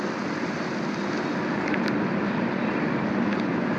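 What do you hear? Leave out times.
Steady low background noise, even throughout, with a few faint clicks.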